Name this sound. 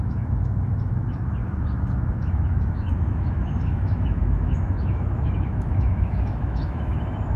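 birds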